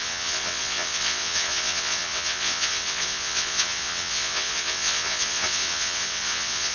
Maasvlakte, Maasvlakte Rotterdam, Niederlande - pipeline transporting sand
two akg 411p contact mics on pipe.